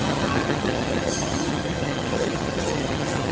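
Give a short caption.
Freight train cars rolling steadily past a grade crossing: a continuous rumble and clatter of steel wheels on the rails.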